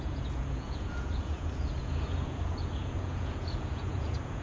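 Outdoor ambience: a steady low rumble with scattered short, faint high chirps of small birds.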